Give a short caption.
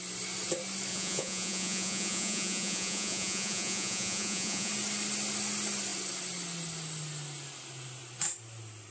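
Electric centrifugal juicer motor running steadily as celery is pressed down its feed chute, its pitch dipping briefly a few times as the pusher bears down.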